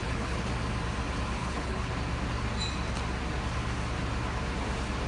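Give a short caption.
Heavy truck engine running steadily at close range, a low unbroken drone with no change in pitch.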